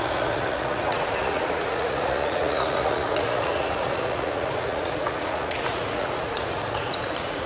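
Table tennis ball clicking sharply off the bats and table in a rally, the hits coming irregularly, over steady hall noise.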